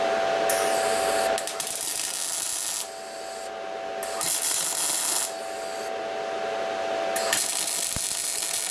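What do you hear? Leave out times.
MIG welder tack-welding steel nuts onto steel rods.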